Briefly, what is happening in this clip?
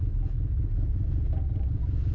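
Arctic Cat Wildcat 700 Trail side-by-side's engine running as it is driven over a dirt trail, revving up and easing off several times.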